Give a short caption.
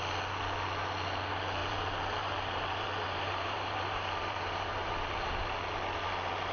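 John Deere farm tractor's diesel engine running steadily under load, pulling a disc harrow through dry soil: a constant low engine drone over a dense rushing noise.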